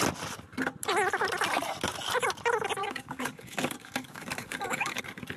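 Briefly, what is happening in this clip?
Clear plastic blister packaging of a toy figure being handled and pried open by hand: irregular crackles and clicks.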